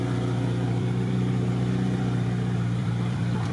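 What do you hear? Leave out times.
Off-road 4x4's engine heard from inside the cab, pulling steadily as it drives through a mud pit, with a couple of faint knocks of mud hitting the windscreen.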